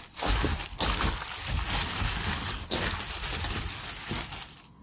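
Gloved hand tossing cubed radish in wet chili seasoning in a stainless steel bowl: squelching, the plastic glove crinkling and the cubes knocking together and against the metal, dying away about four and a half seconds in.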